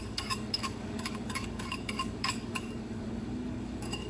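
Quick, light clinks of glassware, each with a short ring, about three or four a second, as beaten eggs are poured from a small glass dish into a glass mixing bowl. The clinking stops about three seconds in, with one more clink near the end.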